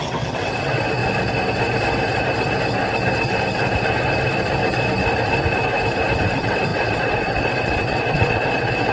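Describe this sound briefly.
Metal lathe running while its cutting tool faces the steel surface of a tractor clutch plate.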